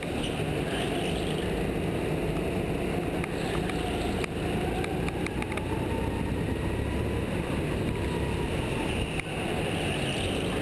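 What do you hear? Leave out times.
Go-kart engine heard from on board, running hard lap after lap, its pitch rising along each straight and dropping off into the corners, with a few sharp knocks.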